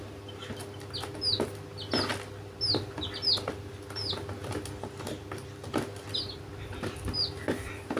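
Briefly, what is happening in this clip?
Young domestic chicks peeping: short, high cheeps that slide downward, coming in quick runs one after another. Scattered light taps and a faint steady hum sit underneath.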